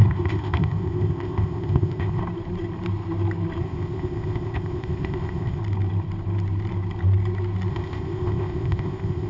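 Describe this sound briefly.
Riding noise of a mountain bike on a wet road among traffic.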